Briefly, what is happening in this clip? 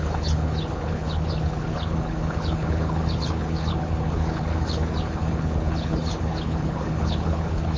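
Paddy water flowing and trickling, over the steady hum of a far-off farm machine's engine, with small birds giving many short falling chirps throughout.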